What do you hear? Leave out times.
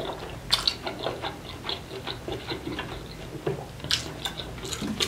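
Close mouth sounds of a person chewing a mouthful of sauced lobster tail meat.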